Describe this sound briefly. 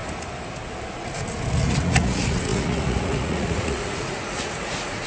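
Inside a moving vehicle with the side window open.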